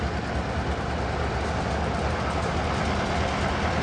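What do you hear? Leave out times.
EJ&E diesel-electric freight locomotives running as they approach, the deep engine rumble and rail noise growing gradually louder.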